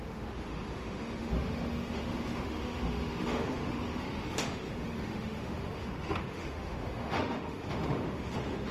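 Mercedes-Benz OH 1526 NG coach's diesel engine running as the bus creeps onto a ferry's steel loading ramp, with several sharp metallic clanks as its wheels cross the ramp plates.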